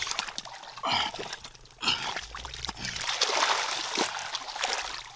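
Hands digging and scooping in wet mud and shallow muddy water, with irregular splashes and trickling water.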